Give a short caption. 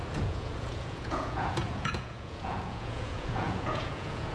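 Fish-market working noise: a steady low hum under distant voices, with scattered sharp clicks and knocks.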